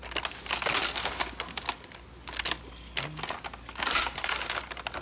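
Plastic clicks and rattles from a Nerf blaster being handled with its jam door open, in scattered bunches.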